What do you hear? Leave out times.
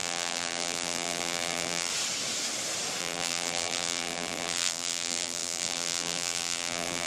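Densin high-pressure washer spraying: a loud, steady hiss of the water jet striking the metal grating, swelling and dipping a little now and then.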